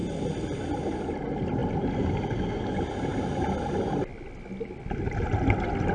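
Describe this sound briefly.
Scuba diver breathing through a regulator underwater.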